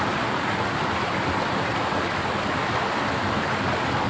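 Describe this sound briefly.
Water cascading down a small rocky waterfall into a stream: a steady, unbroken rush of water.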